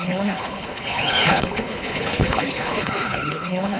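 Several people's voices talking and calling out over water, with water sloshing and a few sharp knocks.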